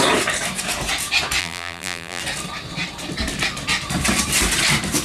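A puppy panting in short, uneven breaths.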